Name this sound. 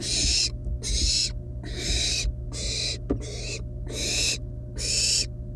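barn owl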